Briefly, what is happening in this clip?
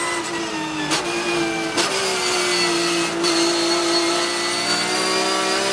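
Porsche 991.2 GT3 Cup race car's naturally aspirated flat-six at high revs, heard from inside the cockpit. Its pitch rises and falls with the throttle through the corners, with a few quick drops in revs that soon recover.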